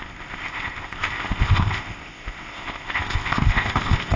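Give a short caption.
Mountain bike riding fast over a dirt singletrack: knobby tyres rolling on dirt and the bike rattling over bumps, with wind on the microphone.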